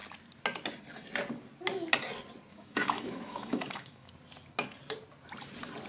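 A steel ladle stirring trotters in thin curry gravy in an aluminium pot: the liquid swishing, with repeated knocks of the ladle against the pot.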